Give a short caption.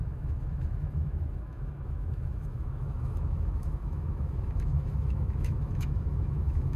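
Car interior noise while driving on a snow-covered road: a steady low rumble of tyres and engine, with a few faint clicks scattered through.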